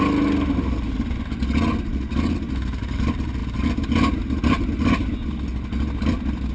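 Quad ATV engines running at idle with a steady low rumble, and a few short knocks or rattles along the way.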